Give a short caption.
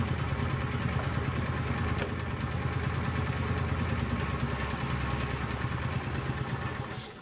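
Small gasoline engine of an Ingersoll Rand portable air compressor running steadily on a first start.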